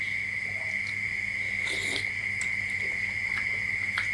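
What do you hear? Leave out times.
A loud, steady high-pitched trill over a low hum, with scattered small clicks and smacks.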